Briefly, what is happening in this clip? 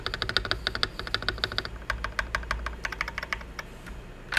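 Mechanical keyboard being typed on steadily: an FL Esports MK870 with Krytox-lubed KTT Wine 55g linear switches, a steel plate, PBT Cherry-profile keycaps and polyfill in a plastic case, giving fast runs of keystroke clacks.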